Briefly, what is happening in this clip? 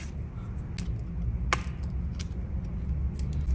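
Hard plastic snaps and small clicks as the hinged arms of a 3D-printed foldable clothes hanger are swung and locked into place by hand.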